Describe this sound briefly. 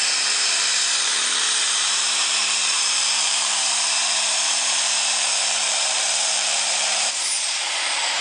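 Turbocharged diesel engine of a John Deere limited pro stock pulling tractor at full throttle, dragging the weight sled.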